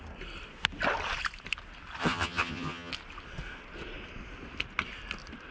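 Shallow seawater splashing and sloshing as someone wades through it, in a series of separate splashes, the loudest about half a second in and again about two seconds in.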